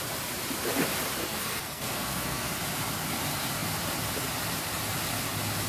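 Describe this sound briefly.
Steady rushing water noise, even and hissing.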